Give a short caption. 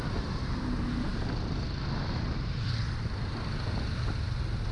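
Yamaha Aerox 155 scooter's single-cylinder engine running at low speed in slow traffic, under steady wind and road noise on the microphone.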